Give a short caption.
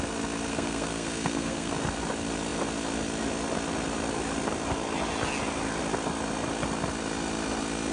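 Yezdi motorcycle engine running at a steady cruising speed, with wind buffeting the microphone.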